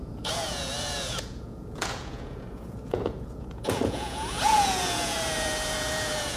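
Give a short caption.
Cordless drill backing long Torx-head screws out of a cured urethane-foam body form, in several short runs with a whining motor.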